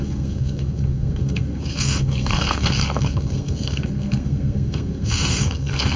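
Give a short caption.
Crumbly gym chalk and cornstarch powder squeezed and crushed in bare hands.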